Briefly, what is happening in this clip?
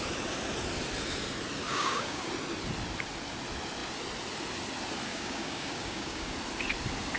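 A steady rush of water with the sound of surf and of water running over rock.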